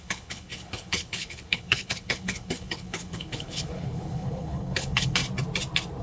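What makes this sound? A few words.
paintbrush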